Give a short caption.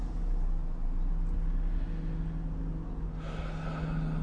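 Street traffic: a steady low engine hum from a vehicle nearby.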